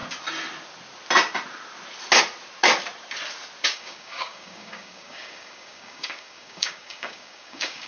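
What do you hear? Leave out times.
Scattered clinks, taps and knocks of dishes and utensils being handled in a kitchen, at irregular intervals.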